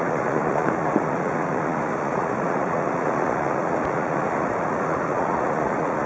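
Steady, even ambient background noise with no distinct events, and a faint tick about a second in.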